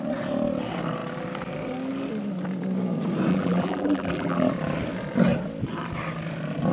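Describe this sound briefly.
Lions calling again and again, a string of loud, pitch-bending calls one after another while lionesses face down Cape buffalo.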